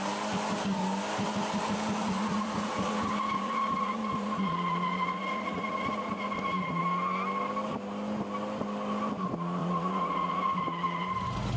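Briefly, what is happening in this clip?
Volvo estate car doing a burnout: the engine is held at high revs, wavering up and down, while the spinning rear tyres skid and screech.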